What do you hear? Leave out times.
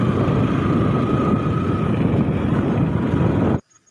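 Motorcycle engine running while riding along a rough dirt road, its pitch rising and falling.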